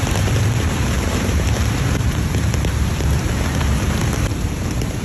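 Steady rain, an even hiss with scattered drop impacts over a low rumble.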